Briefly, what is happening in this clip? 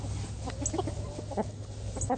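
Domestic hens clucking softly and intermittently as they forage.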